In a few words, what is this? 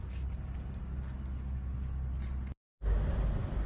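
background rumble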